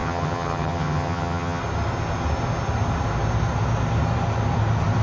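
Number 2 (right) turbofan engine of a Cessna Citation jet spooling up during a battery start, heard from inside the cockpit: a steady low rumble with a hiss that grows slowly louder as the engine lights off and its pressures and temperatures come up.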